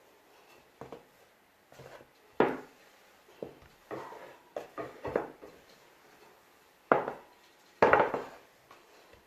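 Wooden rolling pin rolling shortcrust cookie dough thin on a wooden pastry board, in irregular strokes. A few sharper knocks of wood on wood come through, the loudest near the end.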